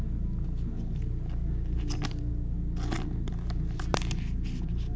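A clear plastic card sleeve crinkling and scraping in gloved hands as a trading card is slid into it. There are a few short rustles and a sharp click about four seconds in, over a steady low hum.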